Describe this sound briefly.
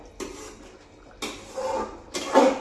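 A steel ladle stirring in a metal kadhai, knocking against the pan a few times. After a brief gap, thick paneer manchurian gravy bubbles and crackles as the ladle works through it.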